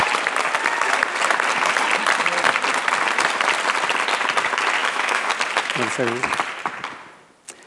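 Audience applauding, a dense patter of many hands clapping that dies away in the last second or so.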